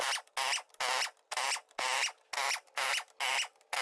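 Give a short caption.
Pneumatic impact wrench undoing cylinder head bolts on a Scania 13-litre diesel engine.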